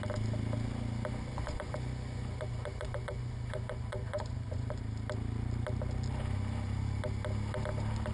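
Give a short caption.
BMW R1200GS flat-twin engine running at low revs while riding.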